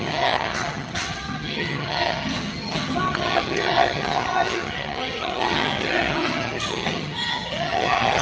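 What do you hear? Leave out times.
Basketball dribbled on a hardwood gym floor during play, among overlapping, indistinct voices of players and spectators in a large gym.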